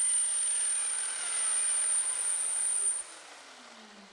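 A mitre saw's motor and an Aldi Workzone 1500 W wet and dry vacuum, switched on through its auto-start socket, running together loudly with a high whine. About three seconds in the saw's trigger is released: the whine stops and the saw's motor winds down with a falling hum, while the vacuum keeps running on its auto-start run-on delay.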